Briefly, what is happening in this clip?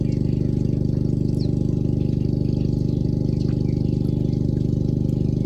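A steady low motor hum with a constant pitch throughout, with scattered short, high bird chirps over it.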